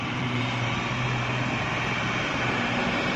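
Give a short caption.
Tata tipper truck's diesel engine running at low speed as the truck crawls closer over rough ground, its hum growing steadily louder.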